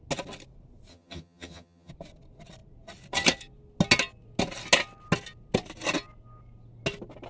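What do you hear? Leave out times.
Sharp metallic clinks of a hammer striking a steel chisel to break rock.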